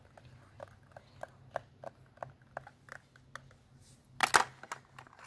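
Light taps and clicks of fingers on a small box, about three a second, followed about four and a half seconds in by a short, louder scratchy rustle.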